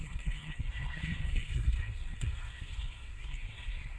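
Small birds chirping over a low, uneven rumble that swells about one and a half seconds in.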